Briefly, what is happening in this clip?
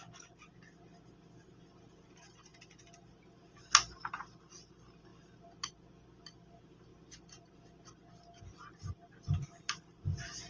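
Clicks, knocks and rattles of a Kyocera FS-6525 laser printer drum unit's plastic parts being handled and worked with a screwdriver during disassembly.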